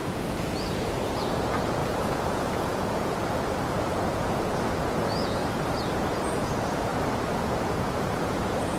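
Steady rush of river water running over a shallow weir, with a few faint, short bird chirps scattered through it.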